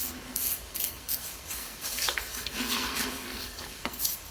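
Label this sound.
safety razor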